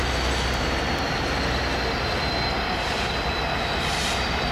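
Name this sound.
diesel locomotive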